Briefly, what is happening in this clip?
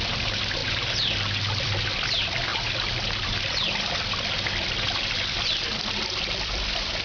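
Small garden fountain jets splashing and trickling into shallow pools, a steady water sound.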